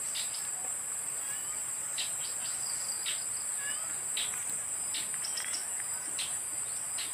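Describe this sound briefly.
Forest insects, crickets or similar, keeping up a steady high-pitched drone.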